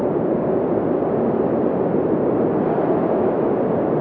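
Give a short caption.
Steady deep rushing noise of a sleep-aid noise track, with no tones or clicks, slowly growing louder and brighter.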